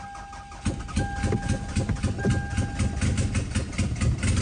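Toyota Camry 2.2 L inline-four being cranked by the starter, an even rhythmic chug of about four to five strokes a second that grows louder towards the end. A dashboard warning chime sounds in short on-off tones over the first three seconds.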